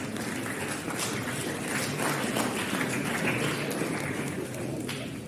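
Audience clapping steadily, a little louder in the middle and dying away near the end.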